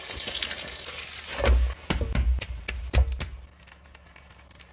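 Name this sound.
frying egg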